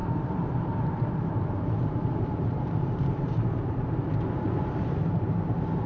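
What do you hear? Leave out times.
TU-2S Dragon Lady's jet engine on its takeoff roll, heard from a chase car following it down the runway. A steady low rumble runs under a high whine that slowly falls in pitch and fades as the aircraft pulls away.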